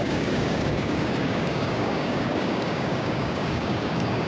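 Steady wind rushing and buffeting over the microphone, an even noise without breaks.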